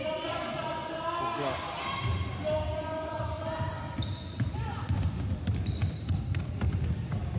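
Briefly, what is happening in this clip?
Basketball being dribbled on a hardwood sports-hall floor during a game, with players' shoes squeaking and young voices calling out, all echoing in the hall.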